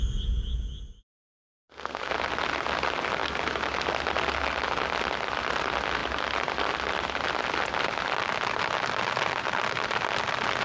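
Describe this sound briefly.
Steady rain falling on a puddle and gravel ground: a dense hiss made of many small drop taps.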